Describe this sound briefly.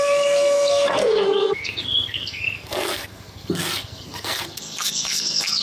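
A tractor engine sound runs with a fast low chug while birds chirp.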